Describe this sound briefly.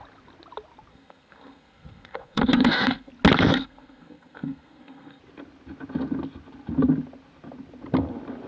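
Scattered knocks and rattles of gear and paddle handling against a plastic fishing kayak's hull.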